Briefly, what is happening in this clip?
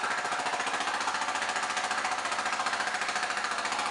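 2022 Kawasaki KLR 650 Adventure's single-cylinder engine, recorded loud and close.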